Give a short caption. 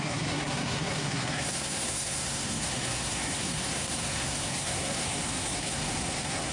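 Band sawmill running steadily as its blade cuts lengthwise through a large log: a continuous machine hum and drone.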